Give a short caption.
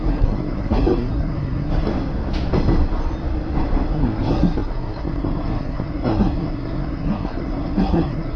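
Running noise of a local railcar heard from inside the carriage.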